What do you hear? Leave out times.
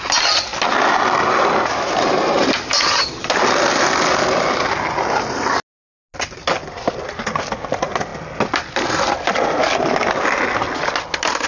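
Skateboard wheels rolling on pavement, broken by sharp clacks and impacts of the board from tricks and landings.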